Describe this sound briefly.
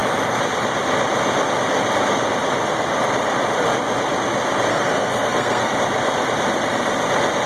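A heavy diesel truck's engine runs steadily, powering the hydraulics of a truck-mounted Hiab knuckle-boom crane as it lifts a load.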